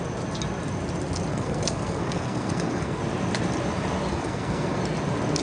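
Steady street noise: a low rumble of passing road traffic together with rain, with scattered light ticks through it.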